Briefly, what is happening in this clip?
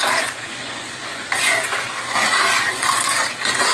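A ladle stirring a thick sauce in a cooking pot, scraping the pot in short irregular strokes over a low background of cooking.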